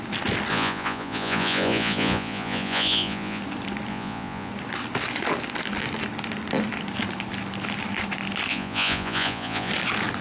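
Plastic courier mailer pouch crinkling with irregular sharp crackles as it is handled and cut open with scissors.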